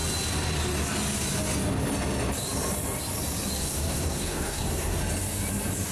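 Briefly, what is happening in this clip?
EMD SD40-2 diesel locomotive sounding its multi-note air horn for a grade crossing.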